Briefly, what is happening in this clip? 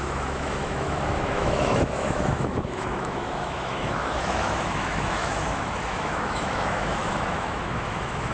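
City street traffic.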